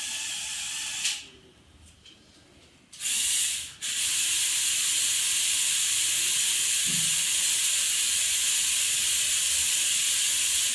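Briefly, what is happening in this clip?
Electric motors and plastic gear trains of a LEGO Technic model mobile crane whirring as they raise the boom toward vertical. The motors run in stretches that stop and start several times.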